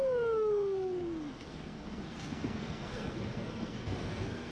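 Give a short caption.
Small dinghy outboard motor running slowly, with sea and wind noise.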